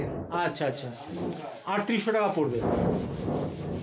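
Scratchy rubbing, as of sanding on wood, with men's voices talking over it.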